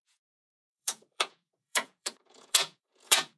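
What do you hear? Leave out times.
Small magnet balls snapping against each other with sharp clicks as rows are pressed onto a slab of magnet balls.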